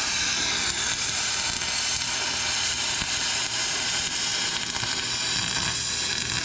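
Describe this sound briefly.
MIG welding arc on machined aluminium V12 engine-block parts.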